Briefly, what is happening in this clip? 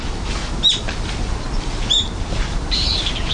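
Wild birds chirping.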